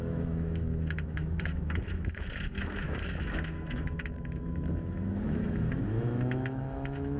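Demolition derby car's engine, heard from on board, running hard through a lap of a dirt oval. Its pitch sags and then climbs steeply about five and a half seconds in as it accelerates. Sharp clicks and rattles are scattered throughout.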